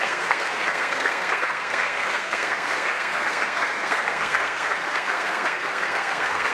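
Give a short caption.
A large audience applauding: dense, steady clapping that holds at one level throughout.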